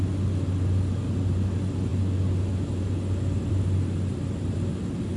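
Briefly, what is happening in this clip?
Cessna's engine and propeller heard from inside the cabin at takeoff power during the climb-out: a loud, steady drone with a low hum.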